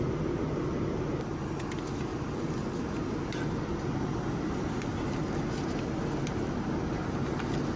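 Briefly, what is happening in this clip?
Steady rushing cabin noise of a Boeing 787-9 airliner in cruise, mostly low rumble from airflow and engines.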